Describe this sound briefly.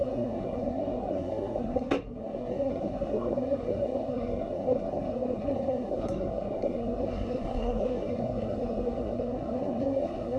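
Steady underwater swimming-pool drone heard through the water, a machine-like hum with two steady tones.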